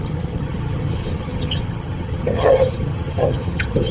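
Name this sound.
room tone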